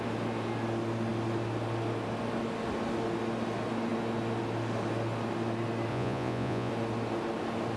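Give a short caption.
Meitetsu 2000 series and 9500 series electric trains standing coupled at a platform: a steady hum of onboard equipment and air-conditioning fans, with several constant low tones.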